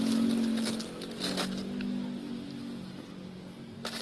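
Plastic toy packaging rustling and crinkling as bagged toys are handled and shifted, with scattered clicks and a denser burst of crinkling near the end, over a steady hum.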